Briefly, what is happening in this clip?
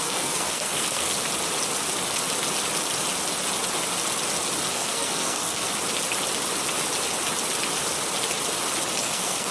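Heavy rain falling steadily: a dense, even hiss of rain with the fine patter of individual drops, no let-up or thunder.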